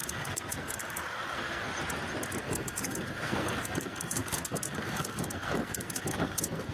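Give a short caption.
Steady road and engine noise heard from inside a moving vehicle.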